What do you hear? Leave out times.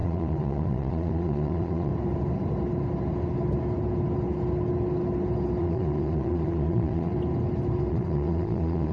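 Vehicle cabin noise while driving at highway speed: a steady engine hum with a constant whining tone over rumbling tyre and road noise.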